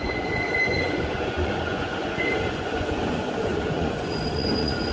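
JR East E231 series commuter train running into the platform and past at close range: a steady rumble of wheels on rail with faint high-pitched squealing tones over it.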